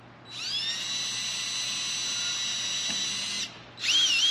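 Cordless drill driving a 1/8-inch bit down into the fins of an LED light bar housing: one run of about three seconds, its whine rising as it spins up, then after a short pause a second, shorter run whose pitch dips briefly under load before levelling off.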